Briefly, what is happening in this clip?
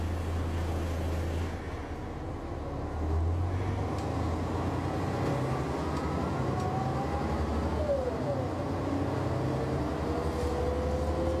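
A single-deck bus driving along, heard from inside the passenger saloon.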